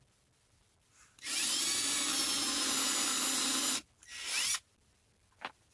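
Ridgid cordless drill/driver motor running steadily for about two and a half seconds, then a second short run about half a second later that rises in pitch, followed by a small click near the end.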